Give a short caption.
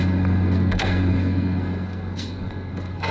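Steady low electric hum of running fans.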